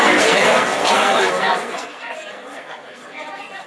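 Indistinct chatter of several voices, fading out over the last two seconds.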